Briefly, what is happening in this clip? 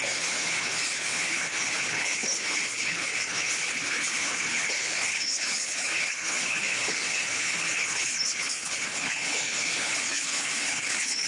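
Wire straightening and cutting machine running, a steady high whine with frequent metallic clicks and knocks.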